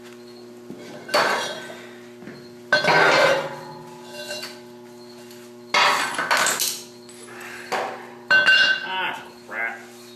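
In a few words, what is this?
grinder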